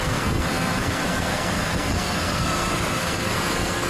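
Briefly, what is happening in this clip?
BMW E39's driven wheel, differential and drivetrain spinning at road speed in fifth gear with the wheels off the ground: a steady mechanical whir.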